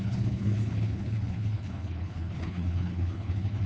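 A steady low hum, like a motor or engine running, with no sudden sounds.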